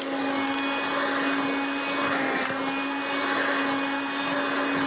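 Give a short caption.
Saxx Mach cordless handheld vacuum cleaner: a few clicks.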